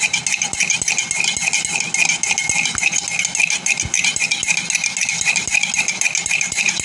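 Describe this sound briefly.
Metal spoon rapidly beating instant coffee, sugar and a little water in a ceramic mug: fast, continuous clinking and scraping against the mug, whipping the mixture toward a soft, golden paste.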